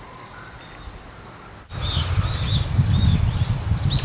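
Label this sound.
bird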